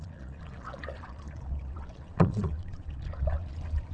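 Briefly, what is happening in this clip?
Knocks and clunks from a Tucktec folding plastic kayak being handled, with a few louder thumps scattered through, over a steady low rumble.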